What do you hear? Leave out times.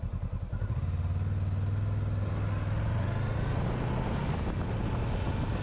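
2022 Honda CB500X's parallel-twin engine running at low revs with an even low pulse.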